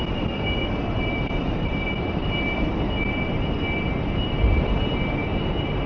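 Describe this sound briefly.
Busy railway station ambience.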